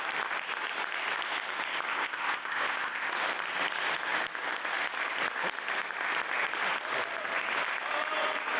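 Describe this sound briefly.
Concert audience applauding.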